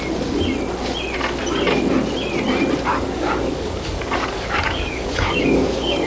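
A dog's sounds at close range, with scattered short clicks and faint high chirps.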